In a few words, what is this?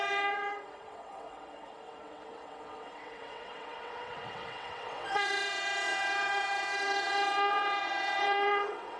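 freight train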